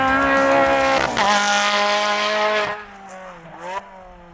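Ferrari racing car's V8 engine at high revs, its note climbing, then dropping sharply about one and a half seconds in and sagging away until it fades about three seconds in. A few faint, short revs follow near the end.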